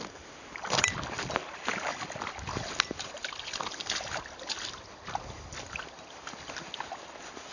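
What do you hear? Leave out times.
Shallow water splashing and sloshing around a landed trout as it thrashes at the river's edge. The splashes come in irregular bursts.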